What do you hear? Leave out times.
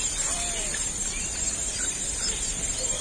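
Steady high-pitched insect chorus, with many short chirping calls scattered through it.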